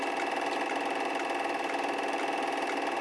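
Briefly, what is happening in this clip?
A steady mechanical hum made of several unchanging tones, with a fine, rapid clatter running under it; it does not change at all over the whole stretch.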